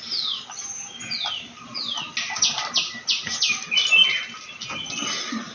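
Small birds chirping: a quick run of short, high chirps, each sliding down in pitch, repeated many times.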